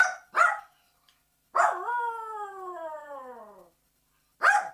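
Small long-haired dog barking twice, then giving a long howl that slides steadily down in pitch for about two seconds, then barking once more.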